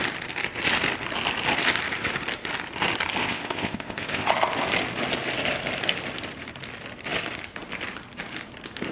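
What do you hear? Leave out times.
Rustling and crinkling of packaging being handled, with many scattered clicks and light knocks throughout.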